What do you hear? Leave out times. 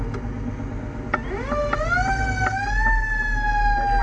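Fire engine's mechanical siren heard from inside the cab over the low drone of the diesel engine: a sharp click early on.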